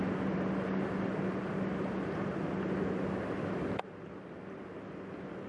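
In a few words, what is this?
ship horn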